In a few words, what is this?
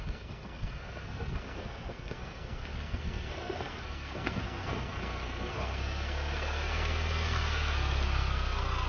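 SUV engine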